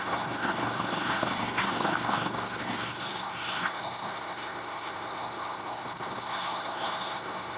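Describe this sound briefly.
Steady, high-pitched insect chorus throughout.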